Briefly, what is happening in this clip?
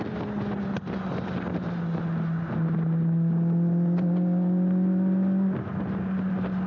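Exhaust of a Honda K20 four-cylinder engine swapped into a Civic EJ9, heard while driving. The engine note holds or sags slowly and steps down sharply several times.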